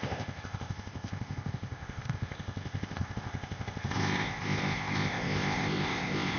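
Small motorcycle engine idling with an even, fast putter, then revved up about three and a half seconds in and held at higher revs with the pitch wavering. It is running again, just kick-started after a no-start fault was traced to broken wiring.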